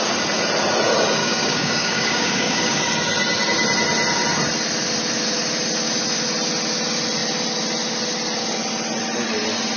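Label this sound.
plasma cutter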